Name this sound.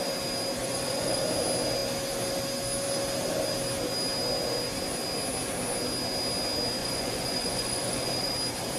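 machine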